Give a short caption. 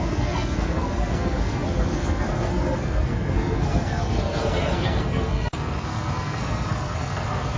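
Steady low engine and road rumble of a coach bus, changing abruptly several times.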